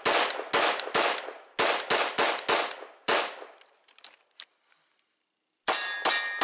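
A bullpup rifle fired in a rapid string of about a dozen shots until it runs dry, then a pause of about two seconds with one faint click during the transition. About five and a half seconds in, an HK USP .40 pistol opens up with a quick run of shots, each followed by a metallic clang and ringing.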